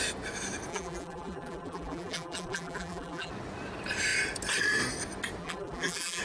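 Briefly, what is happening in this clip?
Steady traffic rumble with scattered short, breathy bursts of stifled laughter and gasps.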